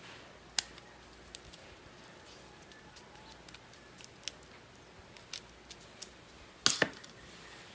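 Small clicks and taps from hands handling a plastic battery-operated flameless LED candle, with a sharp click about half a second in and two louder knocks near the end as it is set down on a shelf.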